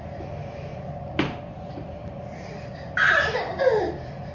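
Plastic play-yard panels knocked about by toddlers pushing and climbing on them: one sharp knock about one and a half seconds in, then a short, louder squeal that falls in pitch near the end.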